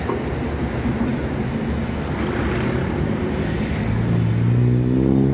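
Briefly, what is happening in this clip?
Steady road traffic noise at a railroad crossing.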